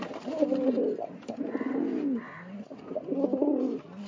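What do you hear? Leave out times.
Domestic pigeons cooing in a loft.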